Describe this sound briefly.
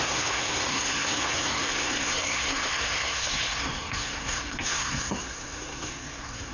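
Lotus root slices sizzling in oil in a wok, with the light clicks and scrapes of a wooden spoon stirring them against the pan.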